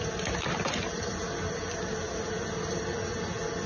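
A few quick spritzes from a pump bottle of Fix+ setting spray, clustered about half a second in, followed by faint room tone.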